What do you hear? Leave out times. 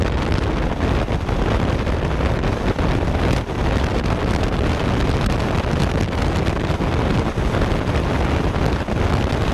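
Steady wind rushing and buffeting on the microphone of a camera mounted on the outside of a car moving at road speed, mixed with tyre and road noise.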